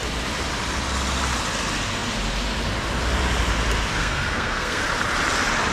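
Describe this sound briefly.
Road traffic on a town street.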